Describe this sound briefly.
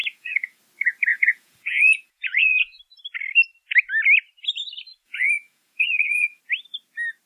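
LeConte's thrasher singing: a long run of short, varied phrases, one after another with brief gaps.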